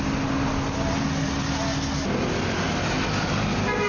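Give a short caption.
Multi-tone 'telolet' bus horns playing short stepping tunes over bus engines and road traffic.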